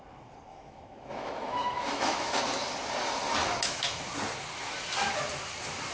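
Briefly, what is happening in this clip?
Argo Parahyangan passenger train running on the rails, heard from the vestibule between carriages.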